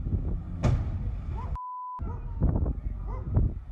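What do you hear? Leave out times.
Heavy wind rumble on a phone microphone mixed with excited voices.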